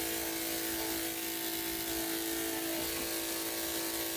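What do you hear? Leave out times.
Corded electric dog grooming clippers with a #7 blade running steadily, a constant motor hum as the blade works through a matted coat.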